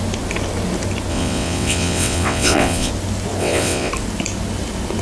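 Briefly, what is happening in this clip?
Close-up eating sounds of soft, half-melted ice cream with berries taken from a spoon: a few separate small mouth clicks and smacks, with the spoon touching the glass plate.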